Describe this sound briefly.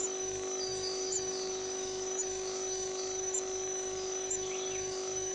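Steady electrical hum from the nest-box camera, with a few clusters of faint high bird chirps.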